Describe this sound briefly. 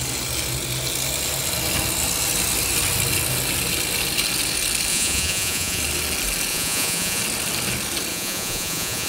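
1960s Tri-ang clockwork toy train running on its track, its wound spring motor whirring steadily.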